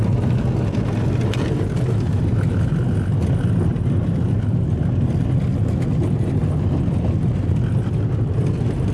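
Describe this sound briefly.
Car driving along a gravel road, heard from inside the cabin: a steady low rumble of engine and tyres on gravel.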